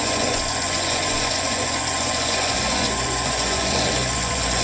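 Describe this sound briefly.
Wood lathe running at steady speed: a motor hum with a thin steady whine, while a turning tool rounds off the back end of a small wooden top spinning in a collet.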